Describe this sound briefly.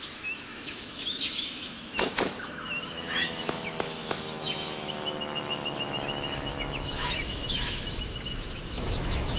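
Jungle soundscape: bird chirps and short trilled calls over a steady background.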